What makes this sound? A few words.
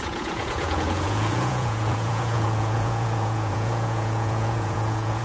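lawn mower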